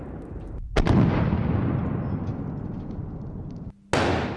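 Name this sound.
gunshot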